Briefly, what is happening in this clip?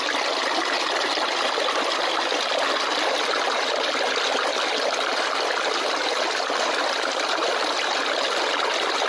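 Mountain stream water cascading over rocks in a small falls, splashing steadily and close by.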